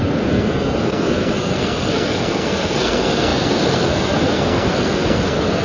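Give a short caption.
Ocean surf washing onto a sandy beach, a steady rush.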